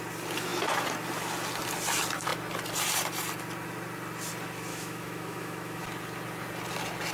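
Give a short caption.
Steady low electrical hum of room tone.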